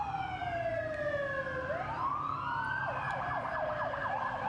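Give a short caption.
Fire apparatus siren wailing.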